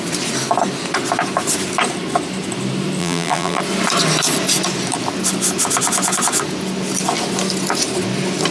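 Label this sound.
wood scraping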